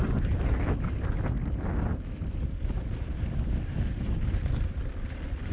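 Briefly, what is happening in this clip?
Wind buffeting the microphone of a camera on a cross-country mountain bike ridden along a rocky dirt trail, with tyre noise and frequent short rattles and clicks from the bike over the rough ground.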